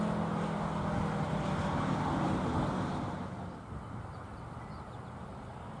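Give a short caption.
Mid-to-late-1950s Thunderbolt 1000T three-phase siren winding down after its run: its low tone fades under a noisy whir from the spinning rotor.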